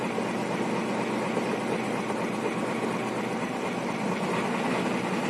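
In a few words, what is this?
truck engine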